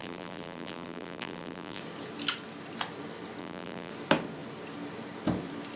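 Hot suluguni cheese curd squelching and slapping as gloved hands press and knead it in a steel bowl of hot whey, squeezing the whey out of it. About six sharp wet slaps stand out, from about two and a half seconds in to the end.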